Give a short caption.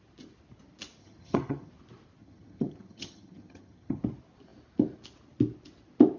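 Clear acrylic stamp block tapped onto an ink pad and pressed onto cardstock on a desk mat: about a dozen short, irregular taps and knocks.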